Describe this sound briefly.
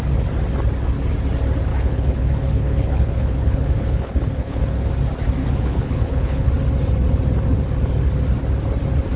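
Passenger ferry's engines running steadily under way: a deep, even rumble with a steady hum, mixed with wind buffeting the microphone and the rush of the wake churning alongside.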